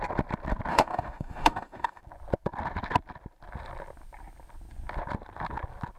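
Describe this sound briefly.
Handling noise from an underwater camera being set down on a gravel creek bed: irregular sharp knocks and scrapes of the camera against stones.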